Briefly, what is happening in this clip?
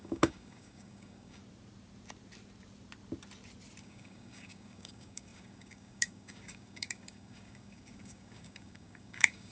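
Scattered small plastic clicks and taps as a Fiat 500 flip key fob's inner module and metal key blade are handled and worked out of the case.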